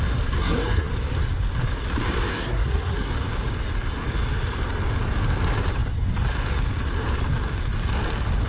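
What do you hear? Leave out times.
Mountain bike descending a packed-dirt trail: wind buffeting the microphone in a steady low rumble over the rolling hiss of the tyres, with a few short rattles and knocks from the bike over bumps.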